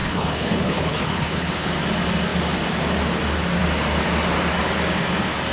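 Steady low hum and faint hiss of room background noise, with no distinct sounds standing out.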